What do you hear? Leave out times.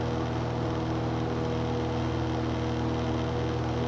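Cessna 170's six-cylinder Continental C-145 engine and propeller running at a steady, unchanging power, a constant drone heard inside the cabin.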